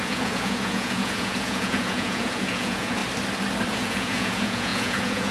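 Aquarium water circulating: a steady rush of moving water with a steady low pump hum underneath.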